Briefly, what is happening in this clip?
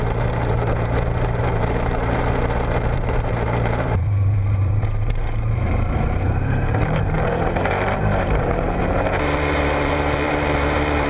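Kawasaki Ninja 250R parallel-twin with a Dan Moto aftermarket exhaust running at road speed.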